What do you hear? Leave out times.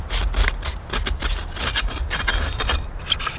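Hands twisting the threaded handle segments of a multi-tool shovel kit together.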